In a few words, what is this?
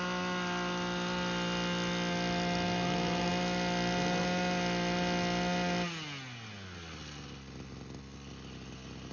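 brush cutter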